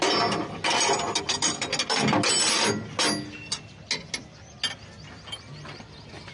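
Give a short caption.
Metal hand tools clicking and clanking as a spanner works the fittings of a tractor's hydraulic spool valve block.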